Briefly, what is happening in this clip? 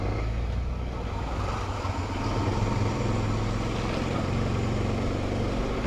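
Honda XRE300 motorcycle engine running steadily while riding, with road and wind noise.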